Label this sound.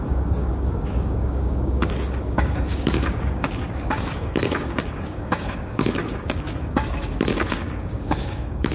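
ball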